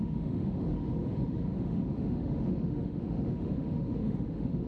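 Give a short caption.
Airbus A320neo cabin noise during the climb after takeoff: the steady rumble of the engines and the airflow, heard from inside the cabin beside the wing. A faint, steady, higher hum runs through it.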